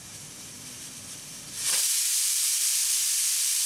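Stovetop pressure cooker venting steam from its weighted whistle valve. A softer hiss builds, then about two seconds in it jumps suddenly to a loud, steady hiss as the weight lifts. This is the cooker's 'whistle', the pressure-release signal counted to time the cooking of the beef.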